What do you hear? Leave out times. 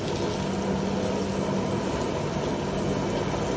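A steady low mechanical drone with a held hum, the background running of a commercial kitchen, while a lump of butter starts to melt and bubble in a nonstick pan over a gas burner.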